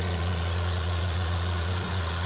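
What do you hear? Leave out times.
Oliver 88 tractor's six-cylinder engine running steadily at high revs under load, pulling a weight-transfer sled.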